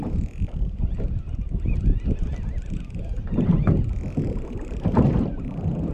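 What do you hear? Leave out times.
Wind buffeting the microphone and small waves lapping against the hull of a small boat, an uneven rushing that surges and fades.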